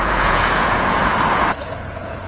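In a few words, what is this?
road traffic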